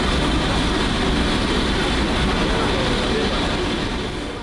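Crowd chatter over a steady low rumble and hiss, fading out near the end.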